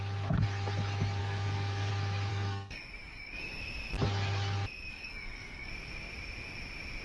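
Steady low electrical hum with a few faint steady tones above it, cutting in and out, and a single short knock about half a second in.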